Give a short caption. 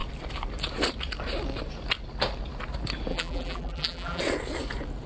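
Close-miked crackling and tearing of a whole chili-coated chicken being pulled apart by gloved hands.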